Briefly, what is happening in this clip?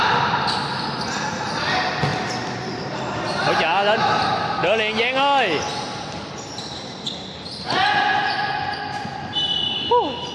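Futsal game sounds on a wooden indoor court: the ball is kicked and bounces on the floor, shoes squeak, and players shout. All of it echoes in a large hall.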